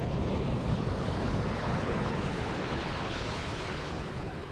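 Ocean surf breaking and washing up the sand, a steady rushing hiss that swells about halfway through. Wind buffets the microphone with a low rumble throughout.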